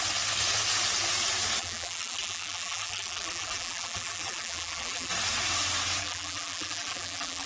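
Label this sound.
frying food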